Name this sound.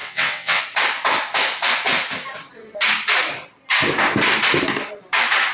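metal snips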